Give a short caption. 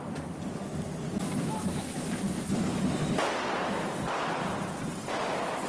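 Correfoc fireworks: hand-held firework fountains spraying sparks with a loud hiss, which starts up afresh several times.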